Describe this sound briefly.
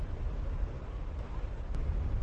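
Muddy flash-flood water rushing past: a loud, steady low rumble.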